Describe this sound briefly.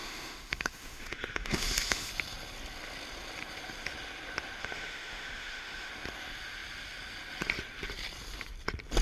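Skiing or snowboarding down groomed packed snow: a steady hiss of edges sliding and carving over the corduroy, with wind on the camera microphone. Several sharp scrapes or knocks break through.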